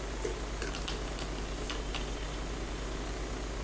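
A handful of faint computer-keyboard taps, scattered over the first two seconds or so, over a steady low hum.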